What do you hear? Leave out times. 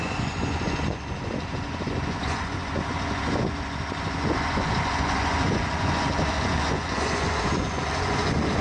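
Diesel engine of a 1987 Case IH 4894 four-wheel-drive tractor running steadily as the tractor drives across a field.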